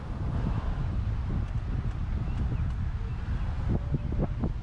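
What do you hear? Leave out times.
Wind rumbling on the microphone as the scooter moves along a paved trail.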